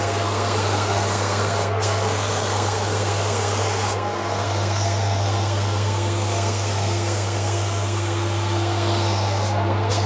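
Air-fed gravity-cup spray gun spraying paint onto a lawnmower deck, a steady hiss that dips briefly three times as the spray pauses. A steady low hum runs underneath.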